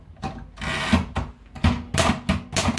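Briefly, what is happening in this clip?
Torpedo model 20 portable typewriter. A few scattered clicks as a sheet of paper is wound in.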